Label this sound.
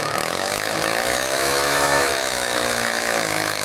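tractor engine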